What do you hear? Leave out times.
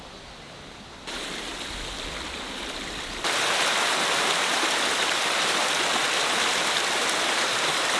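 Small stream of water flowing steadily over rocks, a constant rushing sound.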